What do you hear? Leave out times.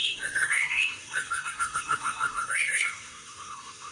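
Caged zebra doves (perkutut) cooing in short repeated notes all through, with three loud bursts of rapid chirping birdsong over them.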